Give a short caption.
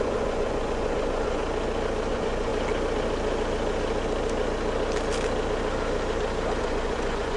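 Steady engine and road noise of a car driving slowly, heard from inside the cabin.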